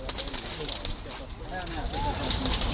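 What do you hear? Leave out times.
Several men talking and laughing over one another, the words indistinct.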